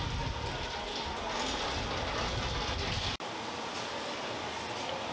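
Outdoor street ambience: a steady wash of noise with a heavy, uneven low rumble. It cuts off suddenly about halfway through, leaving a softer, even hiss.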